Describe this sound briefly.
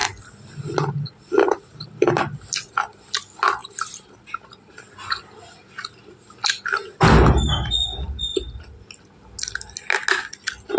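Slate pencils being bitten and chewed close to the microphone: sharp, irregular crunches and snaps with grinding chewing between them.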